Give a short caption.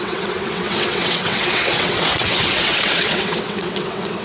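Wild honeybees buzzing as a steady low hum.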